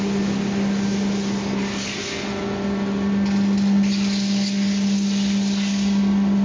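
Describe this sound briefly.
Kawasaki K3V112S hydraulic piston pump running on test: a steady hum with a hiss over it that shifts a little in strength.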